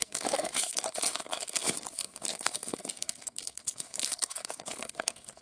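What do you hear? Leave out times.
Shiny foil wrapper of a 2021 Panini Mosaic baseball card pack being torn open and crinkled by hand.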